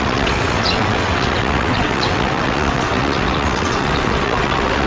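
Steady outdoor background rumble with faint, brief bird chirps scattered through it.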